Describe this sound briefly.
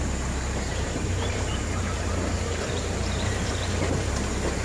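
Four-wheel-drive pickup truck's engine running under load on a rough dirt track, with wind noise and occasional sharp knocks from the truck body over bumps.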